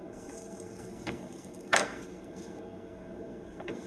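Steady low background hum with a few sharp clicks and taps from tools handled on a power supply circuit board during soldering; the loudest click comes about two seconds in.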